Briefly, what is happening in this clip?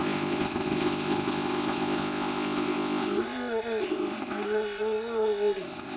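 Model-aircraft rotary (Wankel) engine spun by a handheld electric starter.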